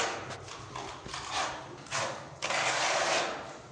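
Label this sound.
putty knife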